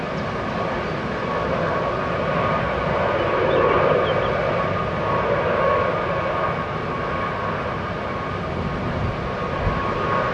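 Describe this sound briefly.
Antonov An-124-100M's four D-18T turbofan engines running at taxi power: a steady high whine over a broad rumble that swells and eases in loudness several times as the freighter rolls past.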